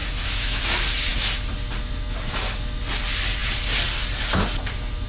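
A cloth wiping sanding dust off a bare maple rifle stock: soft, repeated rubbing swishes over a steady low electrical hum, with a single knock about four and a half seconds in.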